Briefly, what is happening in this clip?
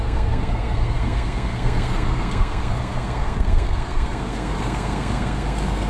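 Fendt 1050 Vario tractor's 12.4-litre MAN six-cylinder diesel running under load while it drives the Brent 1596 grain cart's unloading auger, with corn pouring out of the spout.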